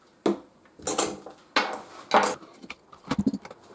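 Metal hand tools (long hex drivers) clinking and clattering as they are picked up and cleared away, about half a dozen separate short clinks and knocks.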